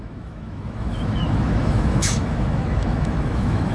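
Road traffic noise: a passing vehicle's engine and tyre noise swelling about a second in and then holding steady, with one brief sharp sound just past halfway.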